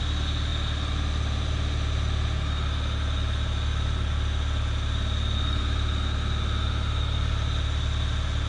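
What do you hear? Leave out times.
Cockpit noise of a single-engine light aircraft in flight: the piston engine and propeller make a loud, steady drone.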